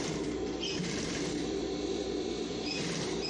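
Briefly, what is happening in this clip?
Industrial single-needle sewing machine running steadily, stitching an edge seam through trouser fabric and pocket lining, with a few brief rustles of the fabric being handled and turned.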